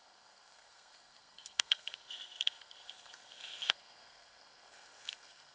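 Woodland ambience with a faint steady high insect drone, broken by a few sharp clicks and scrapes about two and four seconds in.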